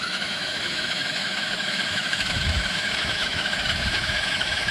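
Small geared DC motors of a homemade RC car running, a steady high whine of motors and plastic gears that starts suddenly and holds one pitch.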